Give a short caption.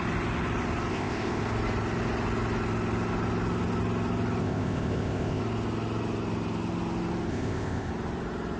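Highway driving sound heard from a moving car: road and wind noise with the steady drone of a rat rod pickup truck's engine at cruising speed.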